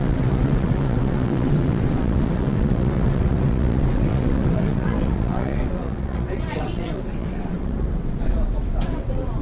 from the station hall, walking to the station platform